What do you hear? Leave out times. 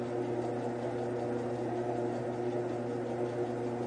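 Grizzly G9972Z metal lathe running.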